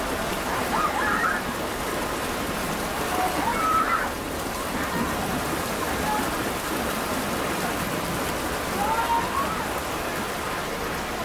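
Floodwater pouring through a ruptured levee, a steady rushing, watery hiss. Short distant calls or voices rise above it now and then.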